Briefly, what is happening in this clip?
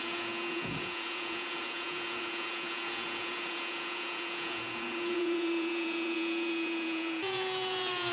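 Handheld rotary tool running at high speed, its bit grinding into a plastic interior trim panel to cut an opening. A steady high whine that jumps in pitch and level a few times.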